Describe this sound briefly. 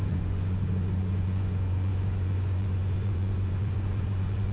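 1990 BMW E30 M3's S14 four-cylinder engine pulling the car along at a steady cruise, heard from inside the cabin with road noise.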